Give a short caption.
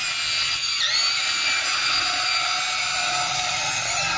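Small electric motors of a Huina radio-controlled excavator whining as the boom, arm and bucket move, the pitch gliding up and down as the motors start, stop and change speed several times.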